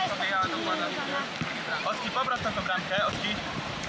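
Several children's voices, faint and at a distance, calling and chattering in short bursts.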